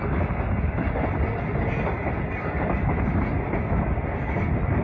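Passenger train running at speed, heard from an open carriage window: a loud, steady rumble of the wheels on the rails, with a constant run of clicks as they pass over the rail joints.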